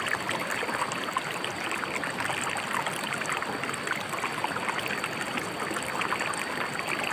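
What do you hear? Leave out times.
Spring-fed forest stream flowing steadily, a constant trickling babble of water.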